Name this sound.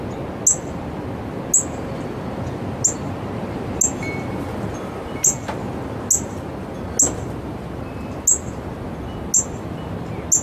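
northern cardinal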